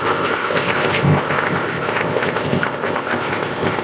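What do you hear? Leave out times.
Steady running noise of a slow-moving vehicle: a low hum under an even rush of road and wind noise, with a few scattered light clicks.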